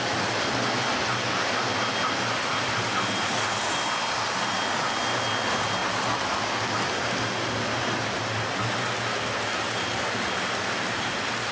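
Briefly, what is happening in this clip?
Model electric trains running on the layout's track.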